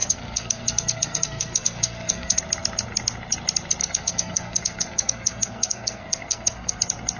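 Male Anna's hummingbird calling: a fast, irregular run of sharp, high-pitched ticks, roughly eight to ten a second, that stops shortly before the end, over a faint low hum.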